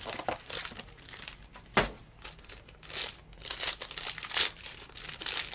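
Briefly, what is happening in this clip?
Foil wrapper of a trading-card pack crinkling and tearing as the pack is pulled from its box and ripped open. The crackles are irregular and sharp.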